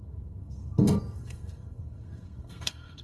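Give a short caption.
Scattered knocks and clunks of a driveshaft being handled and worked back into place at the pinion flange of a Ford 8.8 rear axle.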